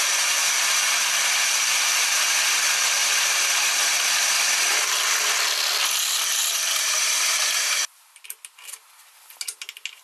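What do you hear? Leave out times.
Small metal clicks and knocks as a steel hex nut is handled and clamped in a machine vise.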